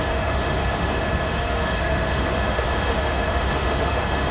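Steady helicopter noise heard from on board: a fluttering low rumble from the rotor and engine, with a few constant whining tones over it.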